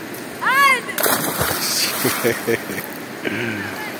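A short shout that rises and falls in pitch, then about a second in a sharp splash as a child dives into a river, with water churning after it.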